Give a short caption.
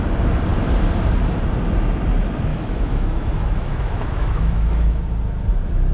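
Steady low road rumble of a car driving slowly along a street.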